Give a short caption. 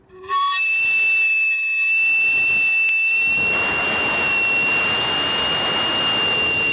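Camote cart's steam whistle, blown by steam from the cart's wood-fired sweet-potato oven.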